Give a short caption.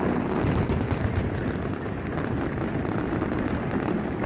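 Fireworks going off close by in a dense barrage: a continuous rumble of bursts with rapid crackling and popping throughout.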